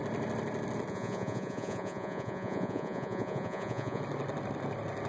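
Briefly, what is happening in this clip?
Kubota compact tractor's diesel engine running steadily.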